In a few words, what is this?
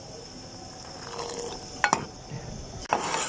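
ladle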